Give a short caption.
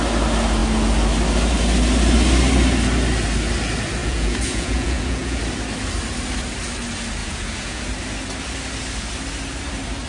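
City street in heavy rain: a steady hiss of rain and wet-road traffic.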